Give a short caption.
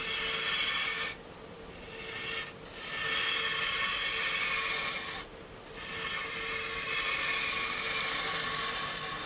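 Bowl gouge cutting a spinning green butternut bowl blank on a wood lathe.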